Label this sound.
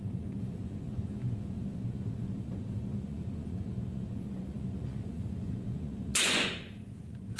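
rifle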